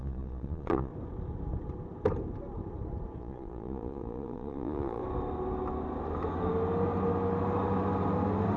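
Motorboat engine running and picking up speed: a whine rises in pitch about halfway through and then holds, and the engine grows steadily louder toward the end. Two sharp knocks, about a second and a half apart, come early.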